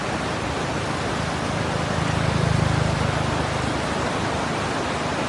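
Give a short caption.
River water rushing over rock rapids as a steady hiss.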